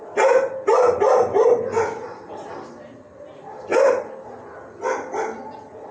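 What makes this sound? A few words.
dog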